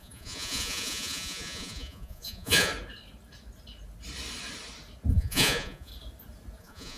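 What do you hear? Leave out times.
A person breathing in a steady qigong rhythm.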